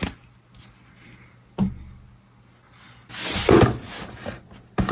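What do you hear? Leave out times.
Unboxing handling sounds.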